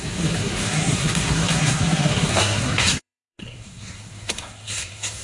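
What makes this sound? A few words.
car engine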